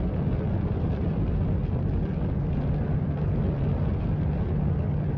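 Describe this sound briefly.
Motorcycle engine running steadily at a cruising pace, under a dense rush of wind and road noise.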